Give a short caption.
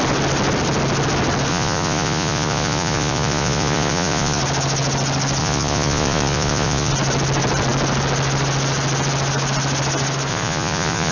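Helicopter in flight heard from on board: a steady rotor and engine drone with a constant low hum under a rushing noise, unchanging in level.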